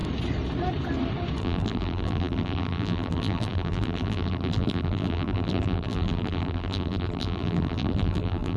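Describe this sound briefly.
Car driving along a rough, narrow asphalt road, heard from inside the cabin: a steady low rumble of engine and tyres on the road surface, with a few faint ticks and rattles.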